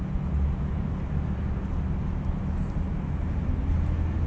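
Steady low drone of vehicle engines, with a faint rising whine in the last couple of seconds.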